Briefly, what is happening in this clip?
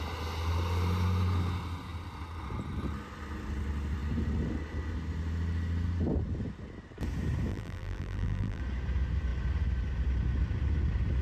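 Heavy road traffic, trucks going by with a loud, steady low rumble and engine noise.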